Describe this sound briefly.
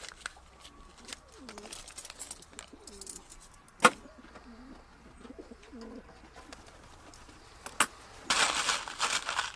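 Hand work on a small pine cabinet door at a wooden table: scattered sharp knocks and clicks as the board and small parts are handled, with rustling.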